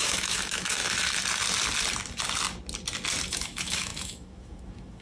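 Plastic wrapping crinkling as it is handled: a dense run of crackles that thins out after a couple of seconds and stops about four seconds in.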